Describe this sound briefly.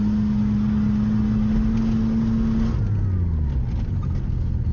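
Off-road vehicle engine running at a steady high note.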